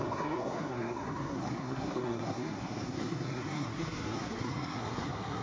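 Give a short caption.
A pack of dirt modified race cars' V8 engines running hard around the track, many engine notes overlapping and rising and falling.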